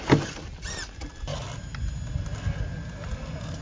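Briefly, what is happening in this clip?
Traxxas TRX4 Bronco RC crawler's small electric motor and gears whining as it crawls over rock, with several sharp knocks as it bumps the stone.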